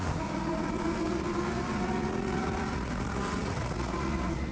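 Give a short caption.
Supercharged V8 of a 6th-gen Camaro ZL1 with a six-speed manual, heard from inside the cabin on a hard pull.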